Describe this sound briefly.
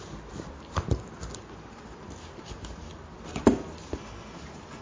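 Utility knife cutting through packing tape on a cardboard box, with a few sharp knocks on the cardboard.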